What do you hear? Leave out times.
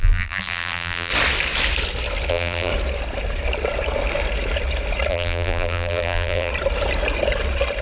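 Water rushing past an underwater camera housing alongside a moving boat's hull, with a steady drone from the boat's engine and propeller under the rush.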